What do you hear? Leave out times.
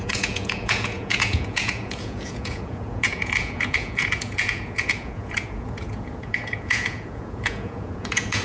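A small screwdriver turning screws into the plastic housing of a Braun Series 5 electric shaver: many irregular small clicks and ticks.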